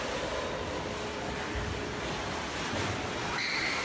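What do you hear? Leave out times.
Water in a cruise ship's swimming pool sloshing and surging against the pool walls, splashing up over the edge, as the ship rolls in rough seas.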